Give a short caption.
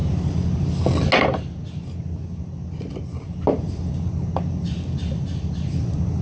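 Wooden boards knocking as they are handled and fitted together: a few short, sharp knocks.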